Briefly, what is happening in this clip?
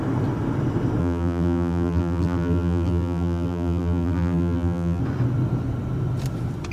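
Steady road and engine rumble heard inside a moving car's cabin.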